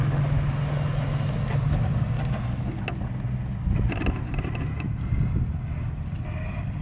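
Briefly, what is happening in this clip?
Subaru Impreza WRX STi rally car's boxer engine running at a steady, unrevved note as the car limps off the stage on gravel.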